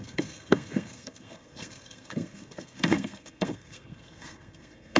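Irregular plastic clicks and knocks from the wheels and body of a Parkside PRM 1300 A1 electric lawnmower as the wheels are pushed in and shifted to change the cutting height. The two loudest knocks come about three seconds in and near the end.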